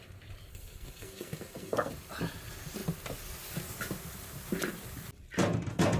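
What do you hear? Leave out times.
Palmyra sprouts dropped and packed into a large metal cooking pot, a scatter of woody knocks and clatters against the pot.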